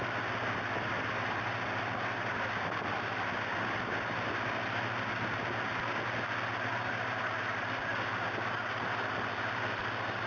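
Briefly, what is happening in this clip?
Steady drone of a motorboat engine running under the rush of churning wake water and wind.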